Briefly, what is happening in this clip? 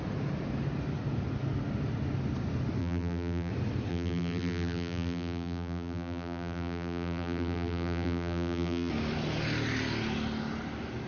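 Street traffic: cars and motorcycles running past on the road alongside, a steady engine hum and tyre noise, with louder vehicles going by several times.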